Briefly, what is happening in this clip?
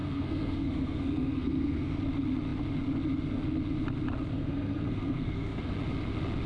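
Vehicle engine running steadily at cruising speed, with wind and road noise, picked up by a camera mounted on the moving vehicle.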